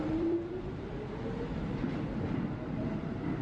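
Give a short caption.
A New York City subway train pulls out of an underground station.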